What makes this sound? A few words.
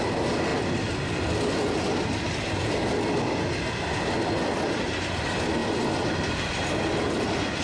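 freight train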